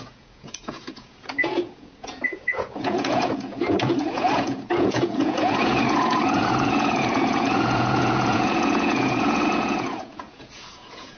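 Electric sewing machine stitching through cotton fabric. A few scattered clicks and rustles come first, then the machine runs at a steady speed for about four seconds and stops.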